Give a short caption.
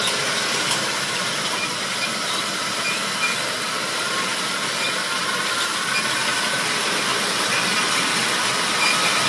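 Model railway train running on its track: a steady whirring hiss from the electric motor and wheels on the rails.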